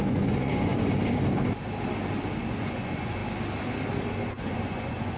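Airport terminal ambience: a steady low rumble and hum, which drops to a quieter, even hum about one and a half seconds in.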